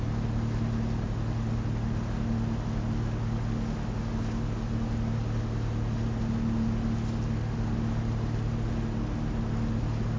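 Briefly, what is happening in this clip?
Motorboat engine running at a steady speed while the boat is underway, a constant low hum that neither rises nor falls.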